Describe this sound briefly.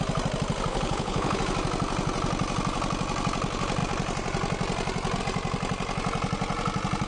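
Small single-cylinder diesel pump engine catching after hand-cranking.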